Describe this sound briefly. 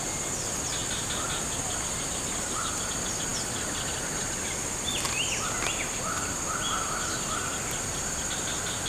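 Steady high-pitched insect buzz.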